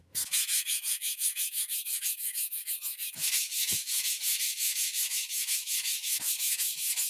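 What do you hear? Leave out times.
Steel knife blade being hand sanded with 220-grit sandpaper: a few separate strokes.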